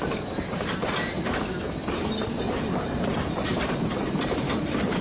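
Narrow-gauge passenger cars rolling past at low speed, their wheels clicking and knocking irregularly over the rail joints.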